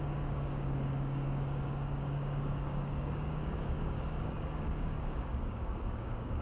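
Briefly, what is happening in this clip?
Car engine drone and tyre noise inside the cabin of a car cruising on an open road.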